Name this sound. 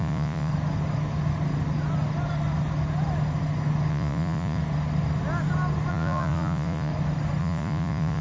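voices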